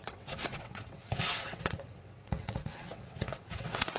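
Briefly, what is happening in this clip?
Sheet of tissue foil paper crinkling and rustling as it is folded and creased by hand, in irregular crackles with a few short pauses.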